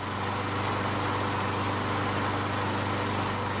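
Briggs and Stratton 6.5 hp single-cylinder four-stroke lawn mower engine running steadily, growing louder through the first second and then holding an even pitch. It is being run to warm the oil before an oil change.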